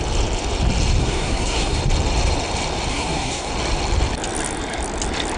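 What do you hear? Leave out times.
Spinning reel being cranked as a hooked asp is reeled in.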